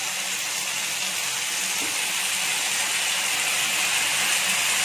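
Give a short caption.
Marinated chicken leg pieces sizzling in a hot ghee-greased grill pan as they are laid in, the sizzle growing gradually louder.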